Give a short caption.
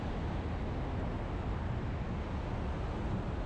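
Wind rushing over a car-mounted exterior microphone, mixed with steady tyre and road noise from a car driving on wet city streets. The rush swells and eases a few times.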